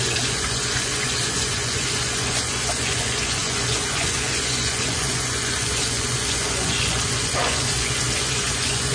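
Kitchen faucet running steadily into a stainless steel sink, the stream splashing over a fish held under it to be rinsed.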